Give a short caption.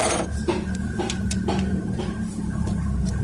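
Scattered metallic clicks and clinks of an L-shaped socket wrench working on a timing-belt tensioner bolt.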